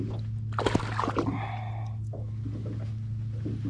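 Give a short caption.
Steady low hum of a boat motor.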